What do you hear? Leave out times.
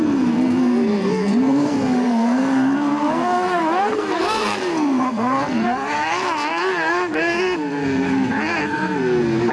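Off-road racing buggy engine revving hard, its pitch climbing and dropping over and over as the driver accelerates out of and lifts off into the corners of a dirt track.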